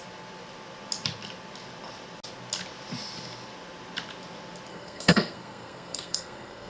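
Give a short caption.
Computer keyboard keys and mouse clicks at an irregular pace.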